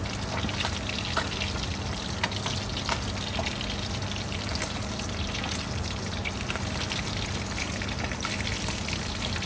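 Whole fish pan-frying in shallow oil in a wok: a steady sizzle with frequent small crackles and pops of spitting oil.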